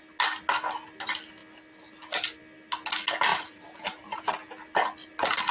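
Irregular light clicks and clatters of wooden toothpicks, a clothespin and tweezers knocking against clear plastic tubs as toothpicks are picked up one at a time and dropped into a container, with short quiet gaps between.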